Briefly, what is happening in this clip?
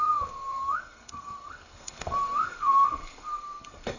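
A person whistling a wandering tune in short phrases, one pure note sliding up and down with brief breaks.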